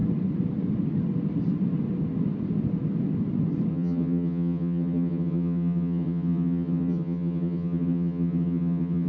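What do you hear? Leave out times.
Airbus A320-214 cabin noise on approach: its CFM56 engines and the airflow past the fuselage make a steady low roar, with a faint steady hum running through it.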